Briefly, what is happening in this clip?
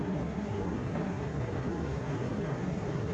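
Steady engine drone and road noise of a car driving along a highway, heard from inside the car.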